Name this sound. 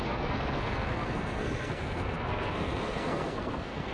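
drift trike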